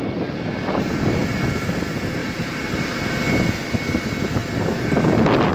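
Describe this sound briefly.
Motorboat engine running steadily, with wind rumbling on the microphone in uneven gusts and water rushing past the hull.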